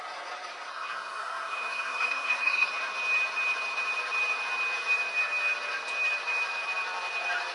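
Sound-equipped HO-scale diesel switcher model, its decoder playing diesel engine sound through a small speaker. A steady high, whistle-like tone joins about half a second in and holds until near the end.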